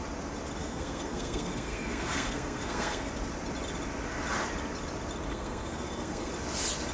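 Steady engine and road noise inside a moving VW T4 camper van, with several oncoming cars going by in brief whooshes.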